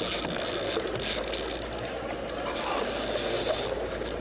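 Fishing reel ratcheting steadily with a king salmon on the bent rod, its higher clicking pausing briefly about two seconds in and again near the end.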